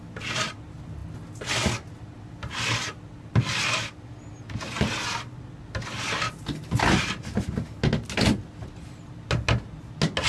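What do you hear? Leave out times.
A notched steel trowel scraping and spreading vinyl tile adhesive across an OSB countertop.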